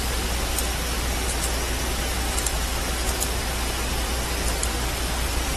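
Computer mouse clicking, about eight small sharp ticks at irregular intervals, over a steady low electrical hum and hiss.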